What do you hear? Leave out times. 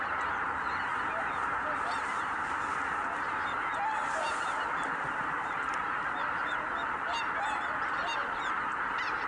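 A large flock of greater white-fronted geese calling in flight: a dense, unbroken chorus of honking.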